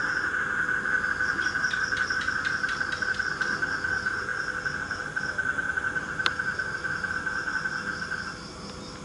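Night insects calling: a steady trill that stops about eight and a half seconds in, over a higher, evenly pulsing chirp that keeps going, with one sharp click partway through.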